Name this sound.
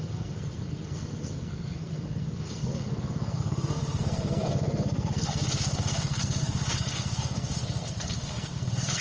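motor vehicle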